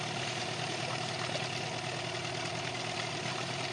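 Outboard motor running at a steady speed as the boat moves through a light chop, with wind and water noise under the motor's even hum.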